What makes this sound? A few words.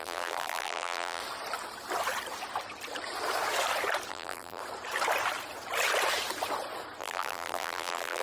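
water lapping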